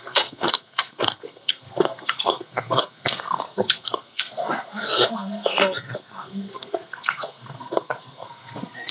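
A person chewing pomegranate arils and orange segments: irregular crunching and wet clicks, several a second.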